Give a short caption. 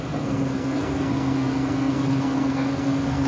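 SANY SY135C crawler excavator's diesel engine running with a steady hum while it digs.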